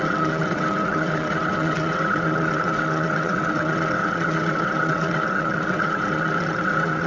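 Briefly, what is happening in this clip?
Electric line-spooling machine running steadily, winding fishing line onto a reel spool: a constant hum with a high whine over it.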